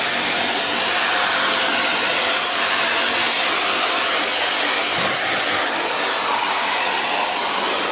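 Pressure-washer water jet spraying steadily into the evaporator coil of a split-type aircon indoor unit, rinsing off the soaked-on soap and dirt: a continuous hiss of water on the fins.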